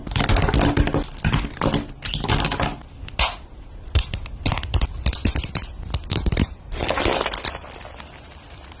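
Slime being pressed and squished by hand: a rapid run of sharp crackles and pops, then a longer crackling squelch near the end.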